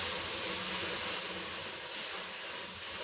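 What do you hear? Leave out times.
Water being poured into a hot kadhai of roasted semolina, hissing and sizzling into steam as it hits, the first stage of turning the roast into sooji halwa.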